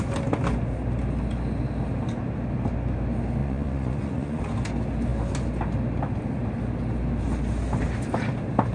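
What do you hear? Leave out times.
Steady low hum inside a Shinkansen car standing at the platform, with a few faint clicks and taps.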